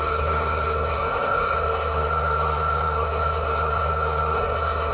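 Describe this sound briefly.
Blade 230S V2 RC helicopter's electric motor and spinning rotors heard from its own onboard camera: a steady high whine over a low rumble, holding nearly the same pitch throughout.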